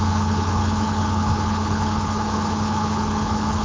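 Steady electrical hum with a faint hiss: background noise of the recording, with no other sound.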